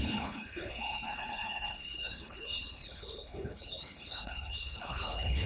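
Satellite finder meter's buzzer giving a thin, high, steady tone that wavers slightly in pitch while the dish is swept for signal.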